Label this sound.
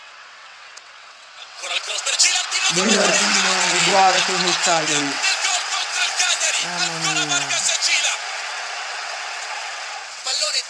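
crowd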